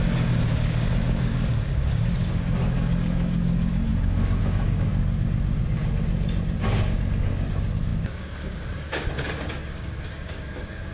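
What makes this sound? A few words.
dump truck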